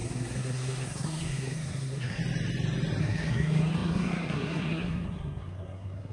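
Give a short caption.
Motorcycle engines passing on the road.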